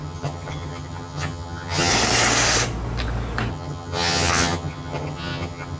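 Noodles being slurped from a bowl held to the mouth: a few short hissing slurps, the longest about two seconds in, another about four seconds in.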